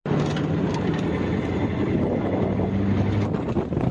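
Heavy wind buffeting the microphone while riding in the open back of a truck, over the steady hum of its engine. The sound cuts out for a moment just after the start.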